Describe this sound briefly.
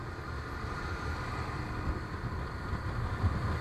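Yamaha motorcycle under way on the road: wind buffeting the action camera's microphone over the engine, the noise swelling and easing with speed.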